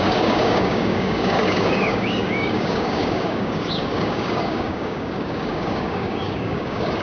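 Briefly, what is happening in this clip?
Pair of Class 37 diesel locomotives with their English Electric V12 engines, and their train, running away into the distance: a steady low rumble that slowly fades.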